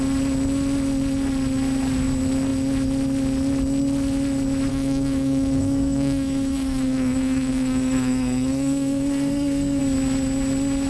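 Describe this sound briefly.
TBS Discovery Pro quadcopter's four electric motors and propellers running, a loud steady buzzing hum heard from the camera on the airframe.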